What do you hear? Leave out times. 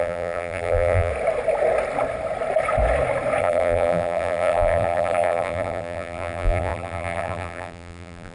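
Muffled underwater sound of a swimming pool.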